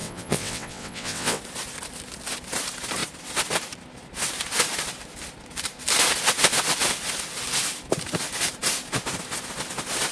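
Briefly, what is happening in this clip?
A large white plastic sack rustling and crinkling as it is opened out and fitted inside a big cardboard box, with scattered light knocks of the cardboard flaps.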